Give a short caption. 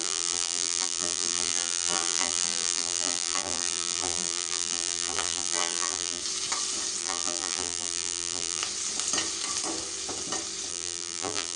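Chopped onions, curry leaves, urad dal and dried chillies sizzling in hot oil in a stainless steel kadai, the steady sizzle slowly getting quieter.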